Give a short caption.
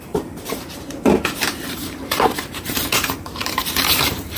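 Hands unpacking a phone and its accessories: scattered sharp clicks and taps with short bursts of plastic packaging rustling and tearing.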